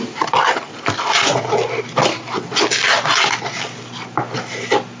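Metal measuring spoon scraping and tapping inside a nearly empty can of baking powder as it is scooped and levelled: a run of short, irregular scrapes and clicks that thin out near the end.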